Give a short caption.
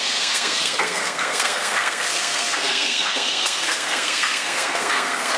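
Four-lane shot glass filling machine running: a loud, steady hissing noise from its mechanism, with continual fine clatter.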